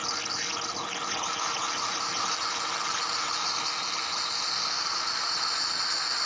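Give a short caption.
Air hissing out of an open vent valve on a hot water system's pump pipework, the sign of a system heavily air-locked.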